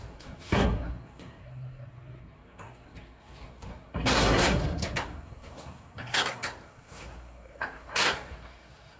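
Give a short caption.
Rear-loader garbage truck emptying a steel dumpster.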